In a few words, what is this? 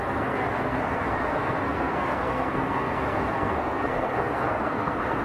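train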